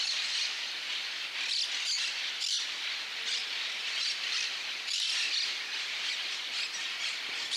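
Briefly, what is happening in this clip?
Black-necked stilt calling.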